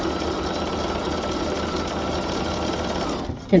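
Electric sewing machine running steadily as it stitches a seam through fabric and foundation paper, then stopping about three and a half seconds in.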